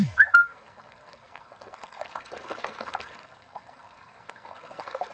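Shallow stream trickling over rocks, its hiss swelling and easing, with a couple of sharp handling knocks about half a second in.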